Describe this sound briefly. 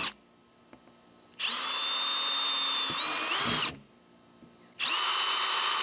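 Cordless drill boring starter holes through a plastic barrel lid, its motor whining in three runs with short pauses between.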